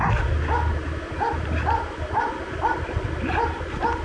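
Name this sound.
dog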